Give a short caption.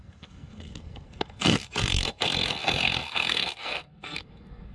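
Cordless brushless power tool with a socket extension running on a bolt inside a gearbox bellhousing: a few short bursts.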